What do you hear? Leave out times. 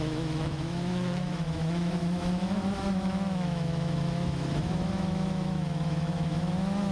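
Quadcopter drone's electric motors and propellers humming steadily.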